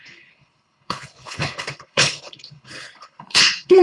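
Cardboard trading-card hobby box and packs being handled and opened by hand: irregular rustling and scraping begins about half a second in, with two sharper, louder rips, one near the middle and one just before the end.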